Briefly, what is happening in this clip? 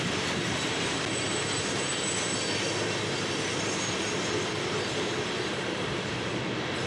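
Loaded coal hopper cars of a freight train rolling past steadily, their wheels rumbling and clattering on the rails, with faint high wheel squeals now and then.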